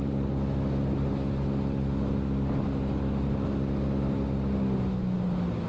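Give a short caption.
Outboard motor driving a small aluminium boat at speed, with water rushing along the hull and wind on the microphone.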